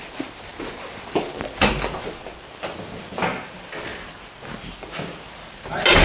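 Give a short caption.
A few soft knocks and steps.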